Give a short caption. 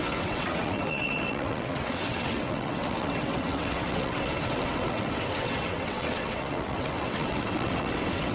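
Freight train hopper wagons rolling past: a steady running noise of wheels on rail, with a few brief high wheel squeals.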